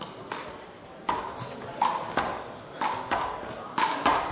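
Handball rally: the rubber ball is struck by hand and smacks off the wall, in sharp pairs of cracks about once a second, each ringing briefly in the hall.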